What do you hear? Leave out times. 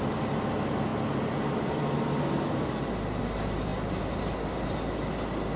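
Scania East Lancs OmniDekka double-decker bus heard from inside while on the move: a steady engine drone whose pitch shifts as the bus changes speed.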